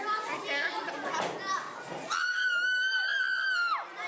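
Mixed chatter from a small crowd with children's voices, then one long, high-pitched scream held at a steady pitch for about a second and a half, dropping as it cuts off near the end.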